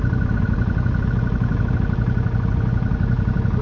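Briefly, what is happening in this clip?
Motorcycle engine running close to the microphone with an even, pulsing beat.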